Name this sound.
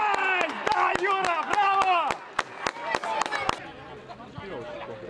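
shouting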